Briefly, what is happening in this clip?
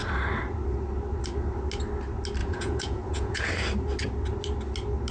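Squeaky rubbery clicks of a textured silicone chew toy bitten repeatedly between the teeth as a jaw exercise.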